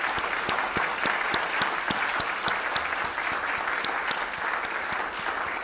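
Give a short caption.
Audience applause: a dense, steady patter of many hands clapping, with a few nearby claps standing out sharply.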